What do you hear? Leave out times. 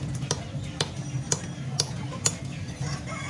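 Meat cleaver chopping chicken on a wooden stump block.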